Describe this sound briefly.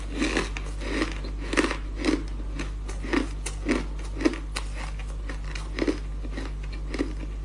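Close-up crunching bites and chews of porous, snow-like ice.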